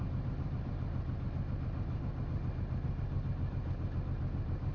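Fishing boat's engine running steadily: a deep, even drone.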